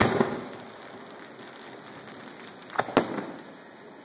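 Aerial fireworks shells bursting: two sharp bangs close together near the start, each with a short decaying tail, then another close pair of bangs about three seconds in.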